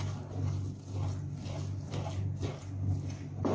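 A spatula scraping and pushing crumbled paneer and sugar around a nonstick frying pan, in short strokes about two or three a second, with a louder stroke near the end. A steady low hum runs underneath.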